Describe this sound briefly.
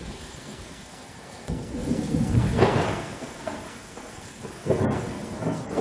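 Thunderstorm: steady heavy rain with thunder rolling again and again.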